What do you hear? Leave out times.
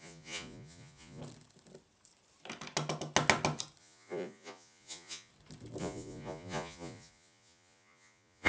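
Hand tools working on the metal parts of pneumatic pruning shears: wrench and socket tool clicking and clinking as bolts and screws are tightened.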